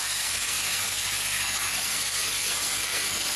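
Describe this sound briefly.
Steady hiss of water in a koi holding tank, with a low steady hum underneath.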